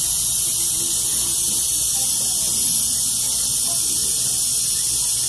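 Steady room noise: an even hiss with a low hum underneath and no distinct clicks or knocks.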